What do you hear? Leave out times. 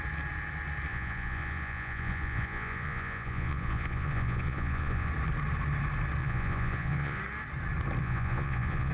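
Snowmobile engine running at speed.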